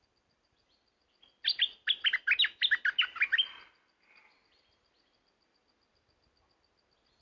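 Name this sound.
bulbul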